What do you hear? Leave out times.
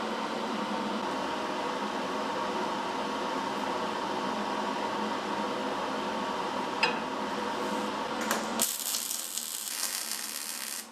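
Metalworking in a workshop: short bursts of MIG welding crackle and hiss, with a steady mechanical whir between them.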